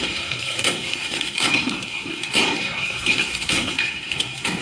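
Flat steel spatula scraping and clinking against a steel kadhai as chopped onion, curry leaves, green chillies and garlic are stirred in hot oil, over a light sizzle. The clinks come irregularly, roughly one a second.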